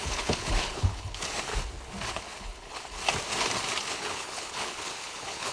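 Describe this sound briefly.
A plastic bag rustling and crinkling as dry dead pine twigs clatter and crackle out of it into a cardboard box, with many small clicks.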